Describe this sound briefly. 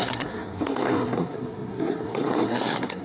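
Fireworks and firecrackers going off all around: a continuous crackle of many overlapping bursts.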